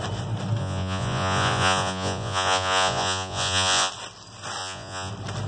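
White packing paper rustling and crinkling as it is pulled out from inside a new running shoe. The rustling stops sharply about four seconds in, over a low steady hum.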